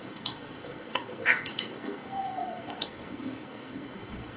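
Several faint computer mouse clicks, spaced irregularly over a few seconds.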